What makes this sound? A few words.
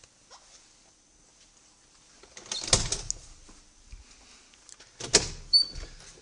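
door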